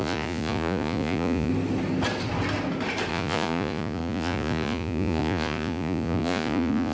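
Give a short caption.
Diesel engine of an excavator running with a steady drone as its steel bucket digs and scrapes through broken concrete and soil, with frequent clanks and knocks of rubble against the bucket.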